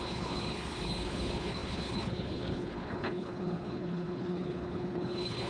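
Table saw running and ripping boards of 3/4-inch MDF: a steady machine noise with a high whine, and a single click about three seconds in.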